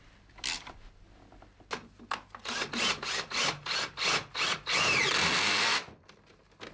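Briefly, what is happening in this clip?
Turbocharger being refitted to an engine: scattered clinks, knocks and scraping of metal parts and hand tools.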